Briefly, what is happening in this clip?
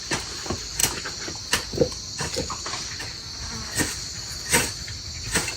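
Insects chirring steadily in a high, even drone, with scattered soft clicks and knocks at irregular intervals.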